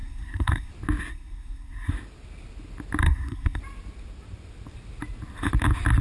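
Irregular knocks and creaks from an elephant's metal-framed riding seat and camera mount, jostled as the elephant walks; the loudest knocks come near the end.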